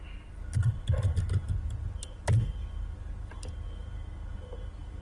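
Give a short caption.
Computer keyboard keys clicking as a web address is typed.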